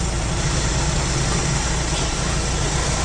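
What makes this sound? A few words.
train horn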